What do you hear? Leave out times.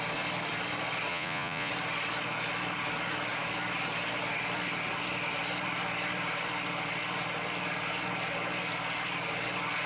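Boat's diesel engine running steadily at constant speed: a continuous, unchanging drone.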